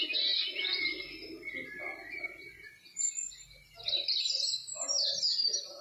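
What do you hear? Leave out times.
Several songbirds singing, with high chirps and rapid trills of repeated notes overlapping throughout.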